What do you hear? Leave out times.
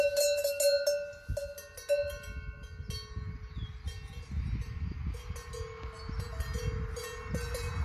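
Metal cowbell on a cow's neck clanking as the cow moves.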